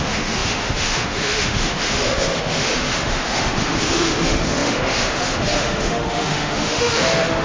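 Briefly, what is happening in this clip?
Chalkboard eraser rubbing chalk off a blackboard in repeated back-and-forth strokes.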